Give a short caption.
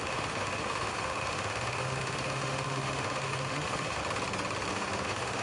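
Steady rapid mechanical clatter and hiss of a film projector running an 8 mm home movie.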